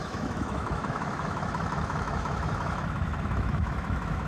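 Tractor engine running steadily at a low, even speed.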